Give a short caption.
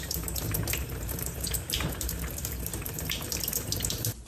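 Tap water running into a sink in a steady stream with irregular splashes, left running for a cat to drink from.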